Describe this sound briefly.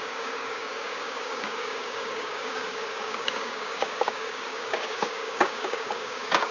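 Honeybees buzzing steadily around an open hive, with a few short light knocks and clicks scattered through.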